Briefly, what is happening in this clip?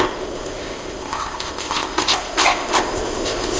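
Metal parts being handled and set down on a T-slotted cast-iron machine table: scattered clinks and knocks, a few ringing briefly, over a steady hum.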